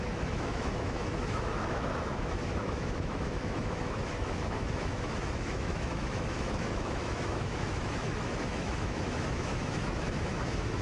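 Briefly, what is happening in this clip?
Honda VTR250 V-twin motorcycle cruising at about 100 to 110 km/h on an expressway: a loud, steady rush of wind and road noise with the engine running underneath.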